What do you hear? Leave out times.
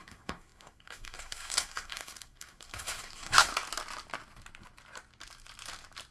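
Plastic wrapping of Panini Prizm basketball card packs being torn open and peeled off by hand: irregular crinkling and tearing, with a few sharper crackles.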